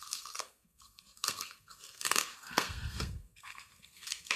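Plastic bubble wrap around a parcel crinkling and crackling as it is handled, in irregular short bursts, with a soft low bump about two and a half seconds in.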